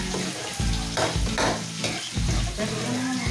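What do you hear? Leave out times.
Food sizzling in hot oil in a pan while a spatula stirs and scrapes it, with a few sharp knocks of the spatula against the pan.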